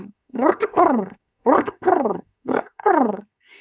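A woman imitating a rock pigeon's display coo with her voice: a series of four falling coos, each about half a second long and about a second apart. The display coo is the male's courtship call, given while he bows and spins to attract a female.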